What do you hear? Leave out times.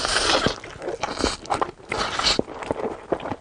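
Close-miked eating: slurping black-bean-sauce noodles and chewing with wet smacks and irregular crunches.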